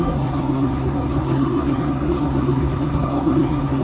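Steady background hum made of several constant tones, with a few faint ticks of handling.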